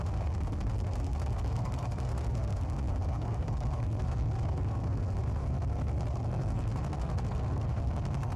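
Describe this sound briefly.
Several vintage hot-bulb tractors, Lanz Bulldog single-cylinder two-stroke engines, running hard together under heavy load as they pull laden trailers. A loud, steady, low engine sound that does not let up.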